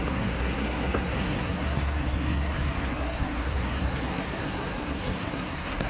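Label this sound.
rain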